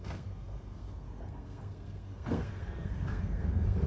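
Cabin noise inside a C151A MRT train: a steady low hum with a short knock shortly after the start. About two and a half seconds in, a louder rushing noise with a falling whine starts and builds toward the end.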